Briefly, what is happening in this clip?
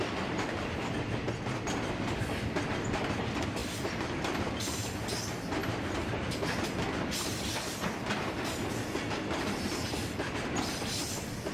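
Freight train of Taki 43000-series tank wagons passing slowly, its wheels clacking steadily over the rail joints. Brief high-pitched wheel squeals come now and then.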